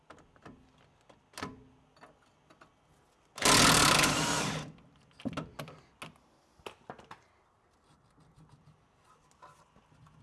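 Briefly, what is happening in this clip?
Metal clicks and clinks of a hand spanner and tools working on the suspension bolts at the wheel hub, scattered irregularly.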